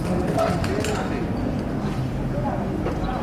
Knežev dvor, Kotor, Montenegro - Historic Kotor entrance
Pedestrians talking. A worker moves a noisy wagon.
Voix de piétons. Une personne déplace un chariot.